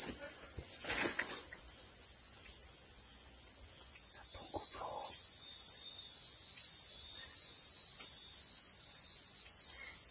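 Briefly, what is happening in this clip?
Steady, high-pitched chorus of forest insects.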